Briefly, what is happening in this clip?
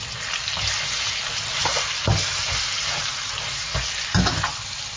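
Pieces of spice-coated lamb frying in oil in a wok.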